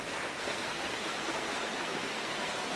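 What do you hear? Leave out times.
Steady rushing splash of water churning at the open edge of the pond, an even noise with no breaks.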